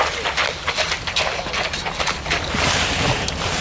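A horse's hooves moving through shallow water and over ground: a run of irregular hoofbeats and splashes, a few each second.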